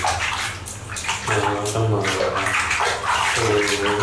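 Water splashing and dripping in a plastic basin as a hand scoops water over a baby monkey during its bath, with a low human voice heard at times.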